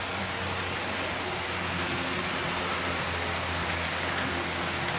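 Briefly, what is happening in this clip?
HO-scale model train running past: the locomotive's motor hums steadily while the cars' wheels run along the track.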